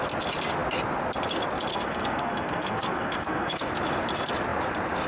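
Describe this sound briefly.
Metal spring clamp being worked around a pool light's face ring, giving many light metallic clicks and rattles as it catches on the hooks, over a steady background hiss.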